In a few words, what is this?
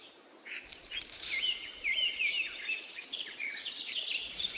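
motor, birds, trowel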